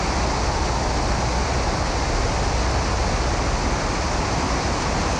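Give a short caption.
Steady rush of airflow buffeting a camera mounted outside on the wing of a Maule M5-180C in flight, with its 180-hp Lycoming four-cylinder engine and propeller running under it at cruise.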